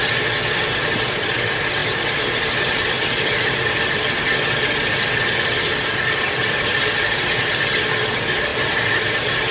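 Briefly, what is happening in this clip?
Steam tank locomotive standing at the platform, simmering with a steady, unchanging mechanical hiss.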